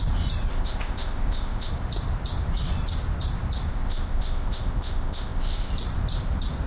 Geese, Fishing, Birds, Nature preserve.
IL, USA, 22 September 2010, 10:00